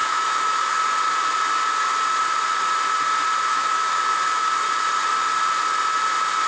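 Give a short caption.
Atomstack X20 Pro diode laser engraver running while it etches stainless steel: a steady, loud high whine over an even hiss of rushing air, unchanging throughout.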